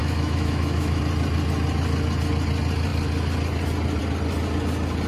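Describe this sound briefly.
Mitsubishi Canter truck's engine idling steadily, an even low rumble.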